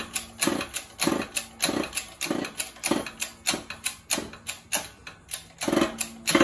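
Hydraulic shop press being hand-pumped in an even rhythm, a stroke a little under twice a second, with a short pause near the end. It is pressing a bearing and sixth gear onto a TR6060 transmission mainshaft, a hard press fit.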